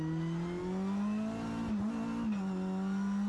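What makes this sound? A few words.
race car engine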